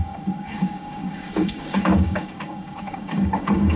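Light, irregular clicks and taps close to the microphone, with a few duller knocks about halfway through, as someone handles the recording device, typing-like.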